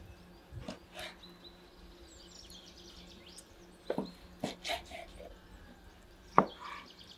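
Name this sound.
knife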